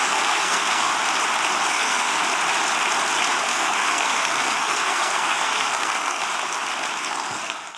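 A large audience applauding steadily, fading out near the end.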